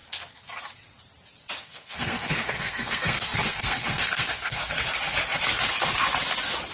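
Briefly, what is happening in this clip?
A long bamboo pole being pulled out of a bamboo clump through dry leaves and brush: rustling, crackling and scraping with several sharp knocks and snaps.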